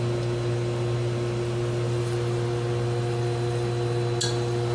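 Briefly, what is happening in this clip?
A steady machine hum.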